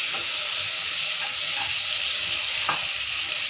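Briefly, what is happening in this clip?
Butter sizzling and bubbling as it melts in a pot, stirred with a wooden spatula. A steady hiss, with a couple of faint clicks.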